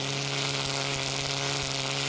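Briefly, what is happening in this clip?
Husqvarna 325iLK battery string trimmer with square .080 line, edging grass along concrete: a steady motor whine over the hiss of the spinning line cutting.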